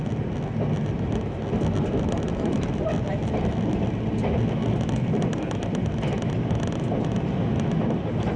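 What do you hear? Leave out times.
Cabin running noise of a JR Kyushu 883 Series electric train at speed: a steady rumble of wheels on rail and the car body, with occasional sharp clicks.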